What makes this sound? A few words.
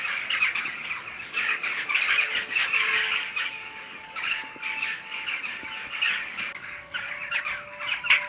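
bird flock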